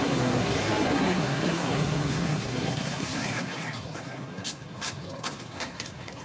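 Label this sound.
water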